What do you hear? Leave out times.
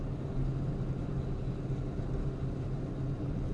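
Steady engine drone and tyre-on-road noise heard from inside a truck's cab cruising at highway speed, with a constant low hum.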